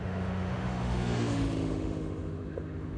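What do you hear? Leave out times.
A heavy road vehicle passing close on a highway: engine and tyre noise, with its engine note falling in pitch as it goes by.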